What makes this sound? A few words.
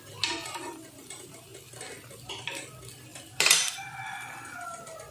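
animal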